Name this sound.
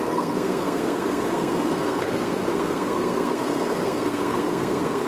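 sewing machine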